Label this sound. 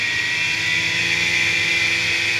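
snowmobile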